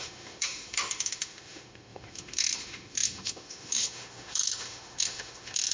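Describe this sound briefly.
Ratchet wrench clicking in a series of short bursts as the 10 mm bolts holding the water pump are loosened, with light metallic clinks of tool and bolts.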